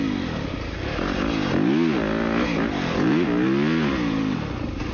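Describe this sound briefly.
Yamaha YZ250FX dirt bike's 250cc four-stroke single-cylinder engine under way, revving up and dropping back again and again as the throttle is worked and gears are changed.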